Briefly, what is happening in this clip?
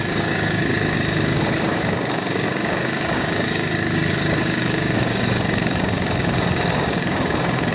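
A 1937 Evinrude Fisherman two-stroke outboard motor running steadily, driving a small boat along.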